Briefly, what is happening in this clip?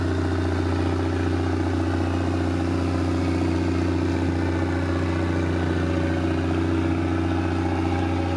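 Heavy diesel engine of a road-construction machine running steadily at constant speed.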